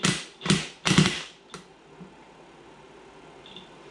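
Hand ratchet wrench clicking in four short bursts within the first second and a half, then one sharp click.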